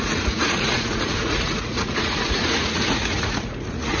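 Paper wrapping rustling as a small package is unwrapped by hand, with small irregular crackles, easing off near the end.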